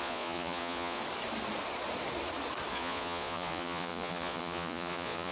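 A fast-flowing river in flood, rushing steadily, with a couple of faint clicks about halfway through.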